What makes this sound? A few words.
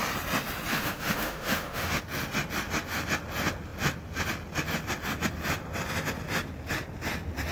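strobe pellet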